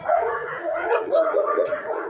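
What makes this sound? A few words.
dog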